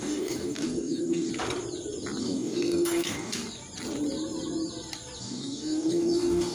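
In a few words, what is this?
pigeon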